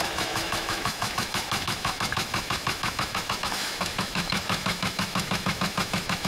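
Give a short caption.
Cotton swab dabbing rapidly on matte card stock.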